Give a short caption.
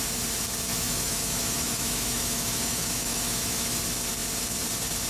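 Steady hiss with a few faint steady hum tones from a blank stretch of videotape: the playback has no recorded signal.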